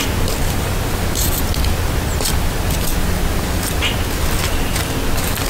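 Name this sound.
stick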